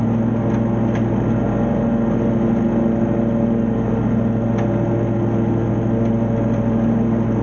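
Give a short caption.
Wright Intensity 36-inch stand-on mower's gas engine running steadily while mowing, its hum swelling and easing slightly.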